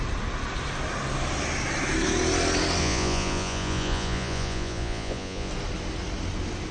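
A road vehicle passes close by, building to its loudest about two and a half seconds in and then fading, over a steady hum of city traffic.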